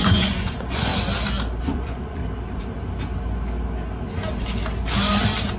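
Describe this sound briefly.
Servo motors of an i-Cybie and a Sony aibo robot dog whirring in stop-start spells as the robots move their heads, legs and tails, with small clicks and knocks.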